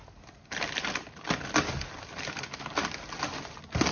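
Plastic bags and air-pillow packing crinkling and crackling in irregular clicks as hands dig bagged parts out of a cardboard box, with a sharper knock of the box near the end.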